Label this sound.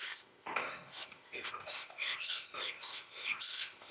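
woodworking hand tool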